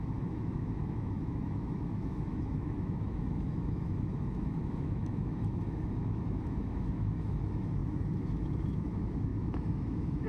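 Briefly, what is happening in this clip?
Steady low roar of a jet airliner in flight, heard from inside the passenger cabin during the descent to land.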